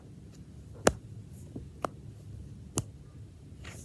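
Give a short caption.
Silicone pop-it fidget toy, its bubbles popping one at a time under fingertips.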